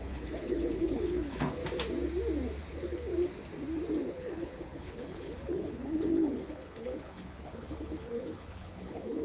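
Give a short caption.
A flock of domestic pigeons cooing continuously in a loft, many low, wavering coos overlapping.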